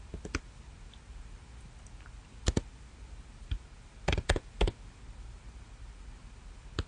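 Scattered keystrokes on a computer keyboard: a couple of single clicks, a run of three in the middle, and a quicker burst of taps near the end, with pauses between.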